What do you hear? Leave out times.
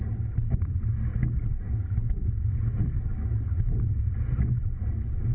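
Water rushing along the hull of a racing single scull and wind buffeting the microphone on its bow deck while the sculler rows: a loud, steady low rumble with frequent small knocks.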